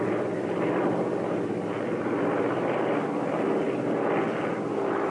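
Propeller engine of a water-bombing firefighting plane flying overhead: a steady drone that swells and fades a little as it passes.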